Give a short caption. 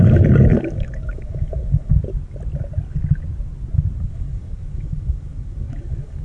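Underwater recording during snorkeling: a steady low, muffled rumble of water moving against the camera.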